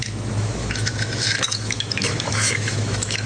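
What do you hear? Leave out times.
Close-miked eating-show audio of fingers handling and pulling apart soft pieces of seafood: a busy run of small wet clicks, crackles and squishes over a steady low hum.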